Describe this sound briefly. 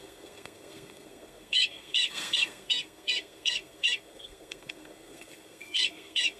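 Male Gunnison's prairie dog giving its mating call.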